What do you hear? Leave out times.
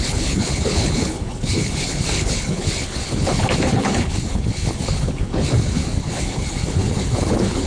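Steady low rumble of wind buffeting the microphone on an open boat deck, with boat and sea noise underneath.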